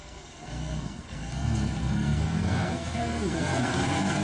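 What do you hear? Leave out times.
Classic Minis' small four-cylinder engines revving up and down as the cars are driven hard around a tight arena, the engine note rising and falling over and over.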